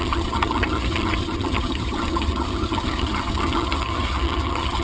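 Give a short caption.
Steady wind rumble on the microphone of a moving bicycle, with small rattles and clicks scattered throughout.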